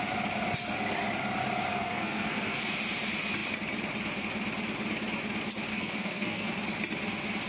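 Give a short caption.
A motor runs with a steady hum while a tire is inflated through an air-hose inflator chuck on its valve stem, with short hisses of air.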